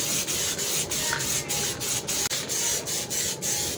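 Aerosol spray can of Diton Premium sparkling gold paint hissing steadily as a thin coat is sprayed onto a motorcycle wheel rim.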